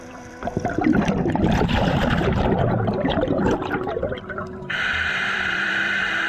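Scuba diver breathing through a regulator. First comes a crackling burble of exhaled bubbles lasting about three and a half seconds, then a steady hiss of inhalation for about two seconds that cuts off sharply.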